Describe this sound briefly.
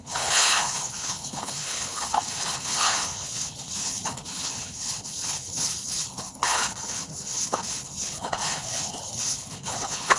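Hands scooping and crumbling clumpy dry red dirt in a tub: a steady gritty rustling crunch, broken by many sharp little crackles as the lumps break and fall.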